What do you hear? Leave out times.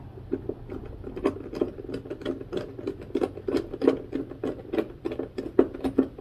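Small screwdriver turning a terminal screw on a lamp socket.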